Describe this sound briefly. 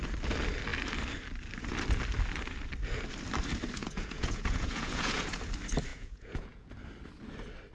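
Norco Fluid mountain bike riding fast down a dirt singletrack: tyres rolling and chattering over dirt and roots, with heavy wind rumble on the camera microphone.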